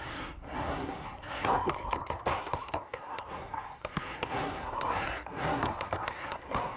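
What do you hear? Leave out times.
Hard breathing close to a phone microphone, under many irregular sharp pops of paintball markers firing.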